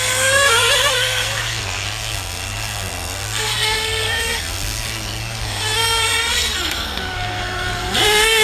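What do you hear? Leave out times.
Two-stroke nitro engines of 1/8-scale XRAY GTX 8.2 GT cars, REDS GT 5T engines, screaming around a track, pitch rising on the straights and dropping off into the corners.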